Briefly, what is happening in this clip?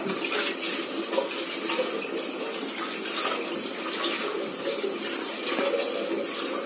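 Pot of chicken and potato soup boiling under a glass lid, a steady watery bubbling with many small pops.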